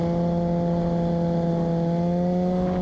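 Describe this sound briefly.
Two-stroke snowmobile engine under the rider.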